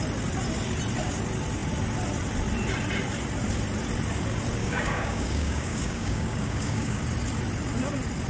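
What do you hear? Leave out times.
CNC laser cutting machine cutting a stainless steel sheet.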